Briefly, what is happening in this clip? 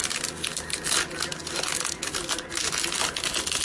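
A 2020 Mosaic football card pack's foil wrapper being torn open and crinkled by hand: a dense run of sharp crackles and rips.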